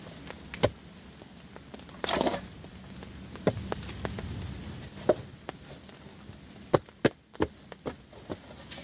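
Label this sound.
knocks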